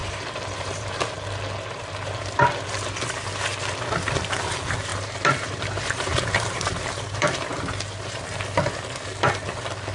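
A spoon stirring spinach into a simmering tomato vegetable filling in a stainless steel pot, with a faint steady sizzle and a few sharp knocks of the spoon against the pot.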